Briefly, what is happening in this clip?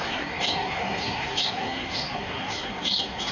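House sparrows chirping: many short, sharp chirps in irregular runs.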